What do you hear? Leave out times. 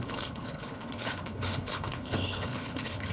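Plastic packaging crinkling and rustling as it is snipped open with scissors and handled, in irregular bursts.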